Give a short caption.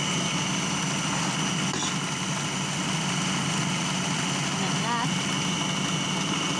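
Electric food processor motor running steadily, a constant low hum with a thin high whine, as it beats eggs with vanilla for cake batter.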